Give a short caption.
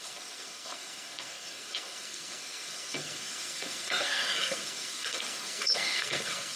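Scattered clicks, knocks and footfalls as a man steps off a metal stepladder and climbs the folding metal entry steps of a travel trailer, with a few short squeaks.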